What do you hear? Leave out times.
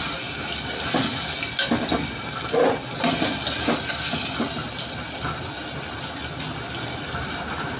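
Prawns frying in oil with onion and spices in a pot: a steady sizzle with scattered clicks and scrapes of a metal spoon stirring.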